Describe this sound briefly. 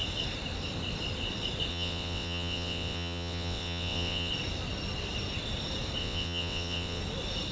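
Steady chorus of insects.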